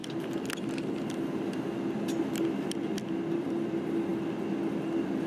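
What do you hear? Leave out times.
Cabin noise of a Boeing 747-8i taxiing, heard from inside the cabin: a steady engine hum with a low, even drone.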